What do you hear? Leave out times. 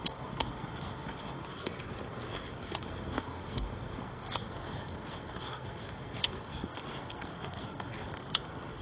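A husky puppy licking whipped cream out of a paper cup: a run of quick, irregular wet licks and smacks.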